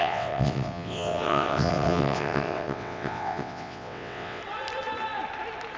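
Footballers shouting calls to one another on the pitch, with two sharp thuds of the ball being kicked about a half and one and a half seconds in. No crowd noise: the voices carry across an empty stadium.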